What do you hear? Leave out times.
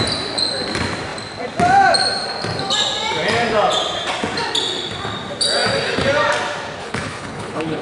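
Basketball game sounds in a gymnasium: a ball bouncing on the hardwood floor and sneakers squeaking in short, high chirps, with spectators' voices.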